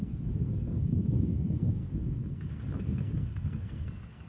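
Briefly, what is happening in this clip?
Wind buffeting the camera microphone.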